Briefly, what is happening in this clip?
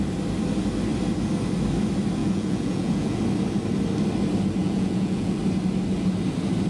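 Steady jet cabin drone of a Boeing 737-800 in flight, heard from a window seat beside the wing: CFM56-7B turbofan engines and airflow, a low rumble with a few faint steady tones above it.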